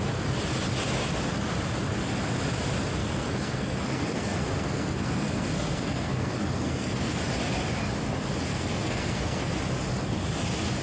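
Strong wind buffeting the microphone over the steady rush of choppy river water, with a low rumble underneath and a few brief swells of hiss.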